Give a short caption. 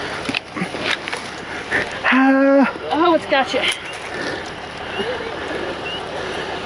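Footsteps crunching through brush and loose rock, with scattered clicks and knocks.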